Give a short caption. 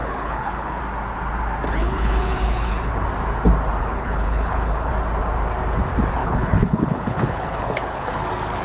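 2007 Volkswagen Beetle Convertible's power-operated soft top running through its cycle.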